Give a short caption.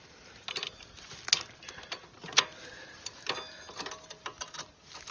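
Scattered metallic clicks and clinks of hand tools being worked on a small go-kart's engine and frame.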